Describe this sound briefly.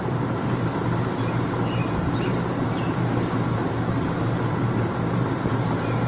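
Steady outdoor background: a constant low hum and rushing noise with a faint steady whine above it, and a few faint short chirps scattered through.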